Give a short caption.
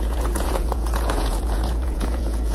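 Thin plastic courier mailer bag crinkling and rustling with many small crackles as it is pulled open and handled.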